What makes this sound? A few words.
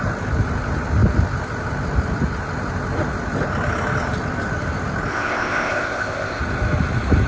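truck engine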